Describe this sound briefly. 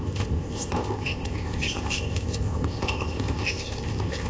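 Tennis ball struck back and forth in a doubles rally.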